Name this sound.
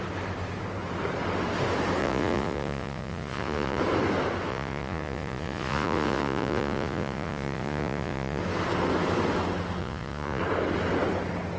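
waves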